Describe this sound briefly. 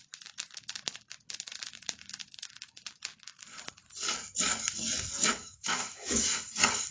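Raw rice grains dry-roasting in a non-stick pan, scraped and stirred with a wooden spatula.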